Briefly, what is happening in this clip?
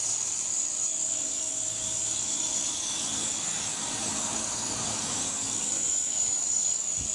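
Electric Blade 130X RC helicopter in flight, a steady high-pitched whine of its motor and rotors, with its tail rotor running on newly fitted ceramic bearings.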